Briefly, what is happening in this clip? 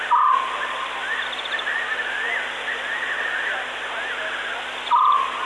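Night-time wild animal calls.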